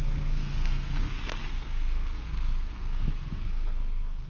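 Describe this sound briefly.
A Honda Civic's engine running, heard from inside the cabin as the car moves slowly.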